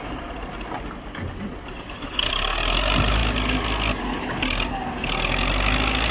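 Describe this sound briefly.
Wheel loader's diesel engine running under load as it drives and works snow with its bucket.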